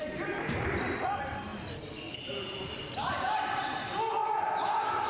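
Live indoor basketball game: the ball bouncing on the hardwood gym floor and players calling out, echoing in the hall. Several long, high squeals near the end, typical of sneakers on the court.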